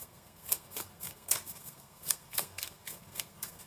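Tarot cards being shuffled by hand: a string of irregular, sharp card clicks and flicks.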